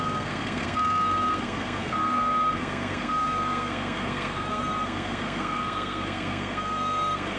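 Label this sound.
reversing alarm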